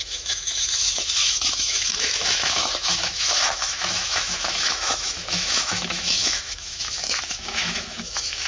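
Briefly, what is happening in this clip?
Dried baking soda chunks being crushed and crumbled between fingers: a steady run of crisp, glassy crunches and crackles, with fragments and fine powder sifting down onto the pile.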